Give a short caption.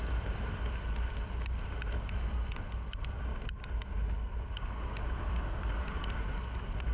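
Riding noise of a motorcycle moving slowly on wet streets: a steady low rumble of wind on the camera microphone over the engine and tyres on the wet road, with frequent small ticks of raindrops hitting the camera.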